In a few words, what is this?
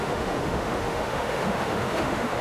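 ocean waves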